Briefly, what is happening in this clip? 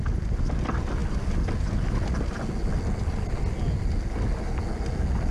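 Wind buffeting the camera microphone as a mountain bike descends a dirt trail at speed, with tyres running over dirt and many sharp rattles and clicks from the bike.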